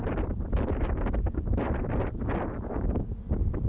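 Wind buffeting the microphone in uneven gusts, a rumbling rush that swells and dips.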